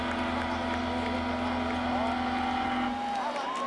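A steady low amplified drone through the concert PA, cutting off about three seconds in. Whistle-like tones glide up and hold over it near the end.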